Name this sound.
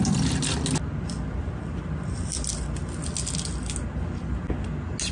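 sink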